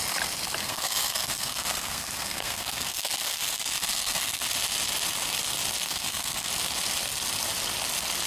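Stir-fried noodles and vegetables sizzling in a pan over campfire embers. The sizzle flares up briefly about half a second in, and again more strongly about three seconds in, then settles back to a steady sizzle.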